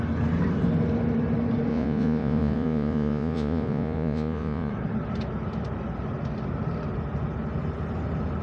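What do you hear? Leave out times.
A road vehicle driving: a steady low engine and road rumble, with a few faint ticks.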